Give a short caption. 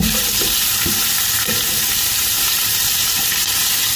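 Floured pig feet deep-frying in oil in a cast iron skillet: a steady sizzle, with scattered knocks and clicks as the pieces are turned with metal tongs.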